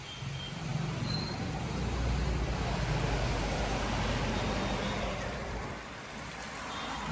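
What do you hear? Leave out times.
Road traffic noise: cars and motorbikes passing close by on a wet city street, with a steady low engine rumble.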